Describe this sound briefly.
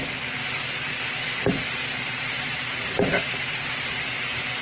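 Beef searing in a pan over high heat, a steady sizzle throughout. A chef's knife chops through fresh ginger on a cutting board.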